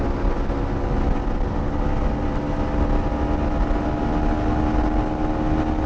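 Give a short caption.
Motorcycle engine running at speed, its pitch climbing slowly as the bike gathers pace.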